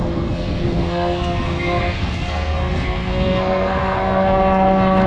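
Aerobatic propeller airplane flying overhead trailing smoke: a steady droning hum that grows louder near the end, over low wind rumble.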